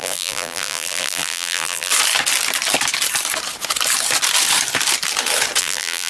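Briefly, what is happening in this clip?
Paper protective masking being peeled slowly off a black extruded acrylic sheet.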